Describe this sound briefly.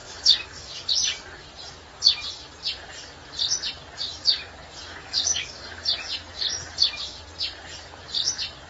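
Small birds chirping faintly.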